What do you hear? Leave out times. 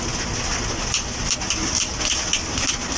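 Kitchen knife slicing garlic cloves on a plastic cutting board.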